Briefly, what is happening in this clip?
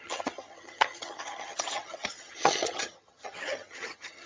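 Cardboard packaging being unboxed by hand: a box sliding out of its sleeve, the lid opened and the contents lifted out, with irregular scraping, rubbing and sharp taps.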